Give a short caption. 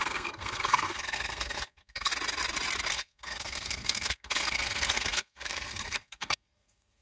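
A metal blade scraping back and forth across a rusty steel handsaw plate, in several short stretches broken by sudden cuts.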